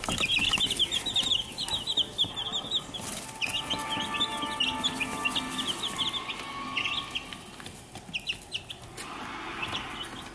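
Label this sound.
chick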